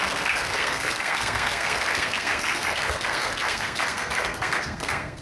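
Audience applauding: dense clapping that thins out and fades near the end.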